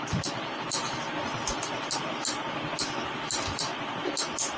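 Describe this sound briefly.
Irregular clicks from a computer mouse and keyboard, several dozen in all, over a steady background hiss.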